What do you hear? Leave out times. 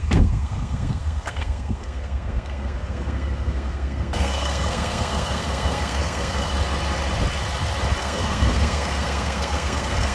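Ram 1500 pickup's 3.6-litre V6 idling.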